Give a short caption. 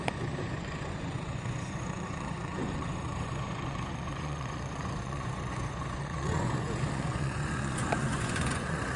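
Diesel engines of a JCB 3DX backhoe loader and a farm tractor running.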